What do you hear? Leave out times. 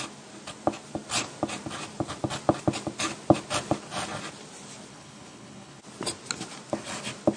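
Wooden pencil writing on paper close to the microphone: runs of short scratching strokes and light taps, in several bursts with brief pauses between them.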